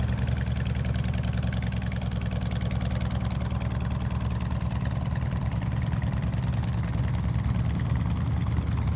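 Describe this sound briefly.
North American T-28B Trojan's Wright R-1820 nine-cylinder radial engine idling steadily, propeller turning, while the aircraft taxis.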